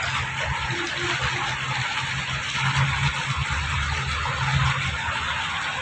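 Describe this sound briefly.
Steady rushing water noise.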